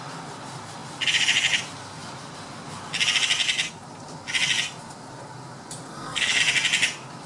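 Eurasian magpies chattering: four harsh, rapid rattling calls, each under a second long, spaced a second or two apart. This is the magpie's alarm chatter used when mobbing a bird of prey at its kill.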